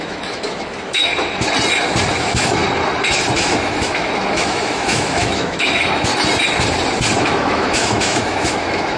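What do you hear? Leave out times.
Automatic rotor-pump jam filling line running: a steady machine noise with repeated sharp clacks, some with a short hiss, from the pneumatic filling nozzles and glass jars knocking along the conveyor.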